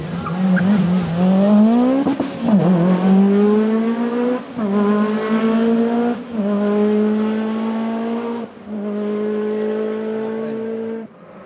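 Lancia Delta S4 rally car's turbocharged and supercharged four-cylinder engine pulling hard at high revs. Its pitch climbs through the gears, broken by short dips at each gear change, then goes quieter near the end.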